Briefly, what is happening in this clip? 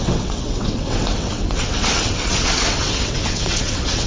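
Yorkie-poo puppies eating raw food from a ceramic dish: faint wet chewing and licking.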